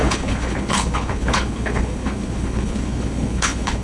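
A few quiet, scattered clicks and taps of computer keys and mouse buttons, several in the first second and a half and two more near the end, as a mouse that has stopped working is tried.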